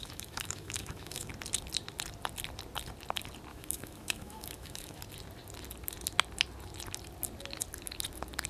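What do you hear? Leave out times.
Two kittens eating wet food from a plate, close up: a dense, irregular run of sharp wet clicks and smacks from their chewing and lapping.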